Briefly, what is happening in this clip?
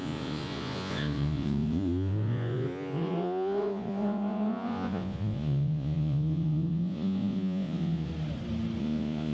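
Lamborghini V12 supercars accelerating and revving.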